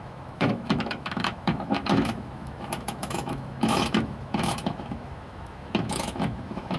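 Socket wrench ratcheting in short bursts of clicks and metal rattles as a wing-mirror mounting nut is tightened up. There are a few separate clusters, with pauses between strokes.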